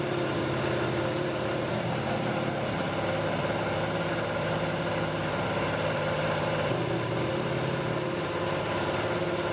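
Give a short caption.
Honda RA618H 1.6-litre turbocharged V6 in a Toro Rosso STR13 Formula 1 car running loud and steady at a held engine speed while being warmed up.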